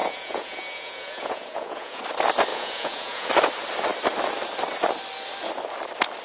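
Handheld circular saw ripping a length of timber lengthwise to narrow it, a loud high hiss of blade through wood. The cut breaks off about one and a half seconds in, starts again a moment later, and the saw stops near the end, followed by a few light knocks.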